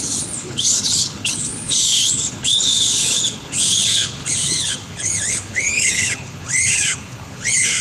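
Baby macaque screaming in a string of loud, high-pitched cries. They are harsh at first, then become shorter squeals that rise and fall in pitch.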